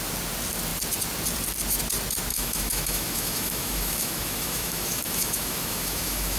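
Scissors snipping a clump of elk hair: a quick run of faint, sharp clicks between about a half and two and a half seconds in, then a few single clicks later.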